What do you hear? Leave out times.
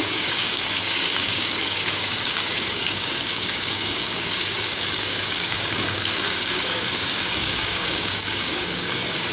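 Marinated fish steaks sizzling steadily as they shallow-fry in hot oil over a medium flame.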